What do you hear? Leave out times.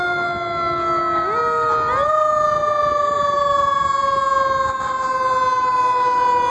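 Fire engine sirens sounding as the engines pass.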